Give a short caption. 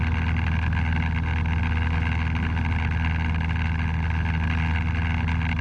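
Cessna 172's piston engine and propeller droning steadily in the climb after take-off, heard inside the cabin. There is a strong, even low hum with no change in pitch.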